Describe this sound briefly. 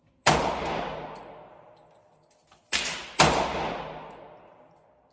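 Handgun shots in an indoor range.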